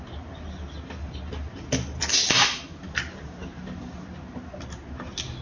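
Close-up eating and handling noises: peeling and chewing a boiled shrimp by hand, with a few small clicks and one loud, short, sharp hiss about two seconds in, followed by a softer one.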